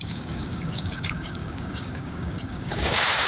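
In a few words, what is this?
leaves rustling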